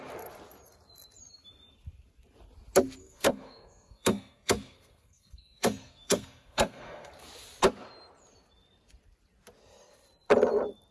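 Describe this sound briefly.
Hammer driving nails into a pine board on a timber frame.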